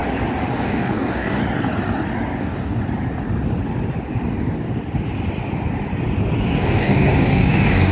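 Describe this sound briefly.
City road traffic.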